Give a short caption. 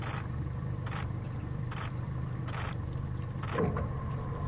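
Boat engine idling with a steady low hum.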